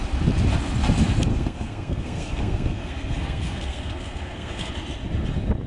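Freight wagons loaded with steel coils rolling past on the rails: a steady low rumble of wheels on track, with a sharp click about one and a half seconds in.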